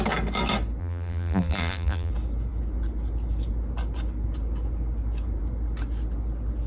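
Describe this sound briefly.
Plastic scale-model car parts being handled: scattered light clicks and taps.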